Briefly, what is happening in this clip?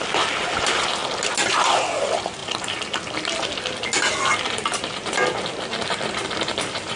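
A spatula stirring meat and masala paste in a steel kadai, scraping and clicking irregularly against the pan over a steady sizzle as the spices are worked into the meat.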